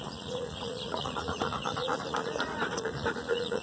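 Soft, short animal calls repeating every half second or so, with faint clicks and rustling.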